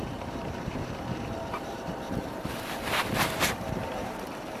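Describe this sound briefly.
Wind buffeting the camera microphone outdoors.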